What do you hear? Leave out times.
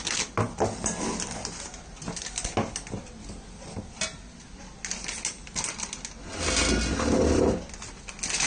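Stainless-steel mixer-grinder jars clinking and knocking as they are handled and set down.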